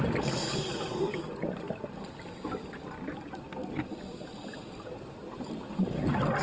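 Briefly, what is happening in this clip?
Scuba diver breathing through a regulator underwater.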